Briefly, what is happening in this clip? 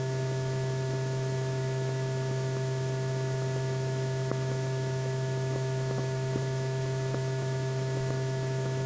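Steady electrical hum on an old film soundtrack.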